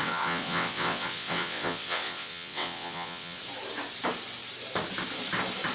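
Sliced green peppers and onions sizzling in a frying pan as they are tossed with metal tongs, with a steady high hiss and frequent clicks and scrapes of the tongs on the pan.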